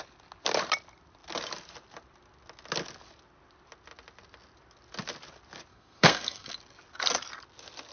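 Thin, clear creek ice cracking and crunching under footsteps: about half a dozen sharp breaks, the loudest about six seconds in. The breaking ice sounds like glass and stones.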